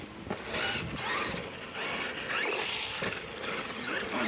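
RC monster truck's motor and gears whining as it revs up and down while driving over dirt, the loudest rev a little past halfway.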